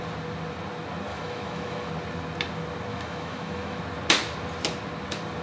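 Strips of biangbiang noodle dough slapped against the work surface while being pulled: a few sharp slaps, the loudest just before four and a half seconds in, followed by three quicker ones. A steady hum runs underneath.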